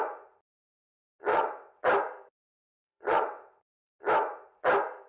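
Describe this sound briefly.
Domestic cat barking like a dog.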